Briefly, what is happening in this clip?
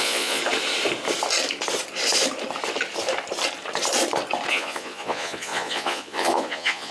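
Two people rapidly slurping and chewing spicy instant noodles eaten with chopsticks, loud slurps coming in irregular bursts.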